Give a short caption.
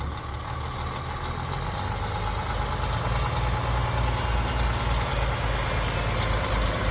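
Paccar 12.9-litre six-cylinder diesel of a 2013 Peterbilt 389 semi truck running steadily.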